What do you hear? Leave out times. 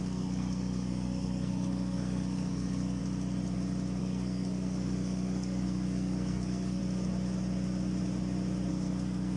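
Automatic submerged-arc girth welding machine running along a tank seam: a steady, even low hum.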